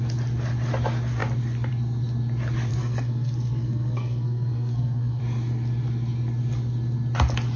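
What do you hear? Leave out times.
Knife slicing raw chicken breasts on a cutting board: soft, scattered cutting and tapping sounds.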